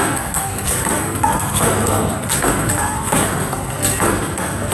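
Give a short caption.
Table tennis multiball practice.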